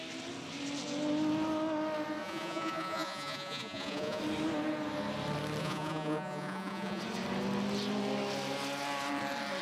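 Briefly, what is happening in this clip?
Naturally aspirated 3.8-litre V6 engines of Hyundai Genesis Coupe race cars, several at once, accelerating and easing off through corners, with engine pitch rising and falling with throttle and gear changes.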